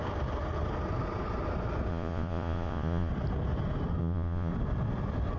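Motorcycle engine running steadily while riding down a street, under a loud, even rush of wind noise on the microphone.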